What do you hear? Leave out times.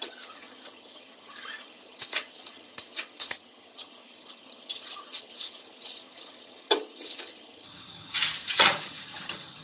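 Plastic chess pieces clicking and clacking against one another as they are gathered off the board and dropped into a cloth pouch: a busy run of sharp clicks.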